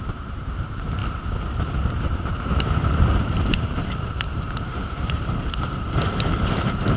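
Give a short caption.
Storm wind gusting hard and buffeting the microphone, over the steady noise of storm surf breaking on a sandy beach. The rumble swells and eases with the gusts, with scattered faint ticks.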